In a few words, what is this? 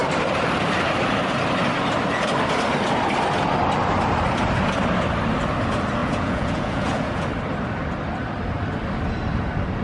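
train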